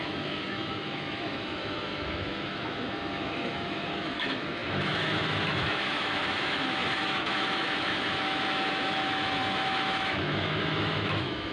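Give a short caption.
MacK 8-inch straight-knife cloth cutting machine running, its vertical reciprocating blade cutting down through a thick stack of fabric layers.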